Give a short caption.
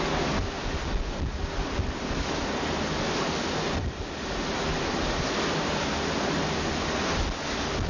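Hurricane wind and driving rain, with heavy wind buffeting on the microphone.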